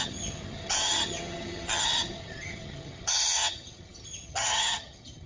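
Black-capped lory giving harsh, loud squawks, five short calls about a second apart.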